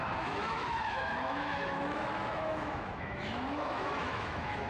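Several BMW drift cars sliding sideways through a corner together, their engines revving up again and again over the hiss and squeal of skidding tyres.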